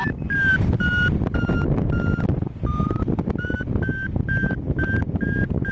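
Paragliding variometer beeping about twice a second, the pitch dipping about two and a half seconds in and then rising again as it signals climb in a thermal, over wind rushing on the microphone.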